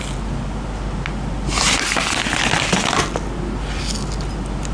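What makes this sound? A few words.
pouring granules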